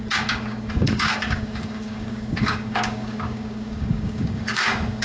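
Leafy cherry-tree branches rustling and snapping in several short sharp bursts as cherries are picked by hand, with a few dull knocks and a steady low hum underneath.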